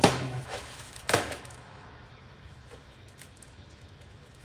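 Two sharp knocks about a second apart, the first the louder, each with a short decay.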